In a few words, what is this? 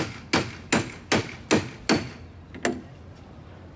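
hammer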